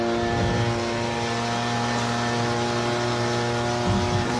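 Gas leaf blower running steadily at high speed, its engine note holding one pitch; the sound changes and briefly dips near the end.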